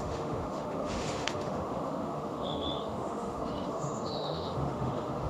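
Outdoor ambience: a steady, even rushing noise, with a few short, high bird chirps near the middle.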